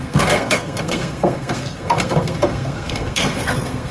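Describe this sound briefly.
Soapy stainless-steel wok range being scrubbed.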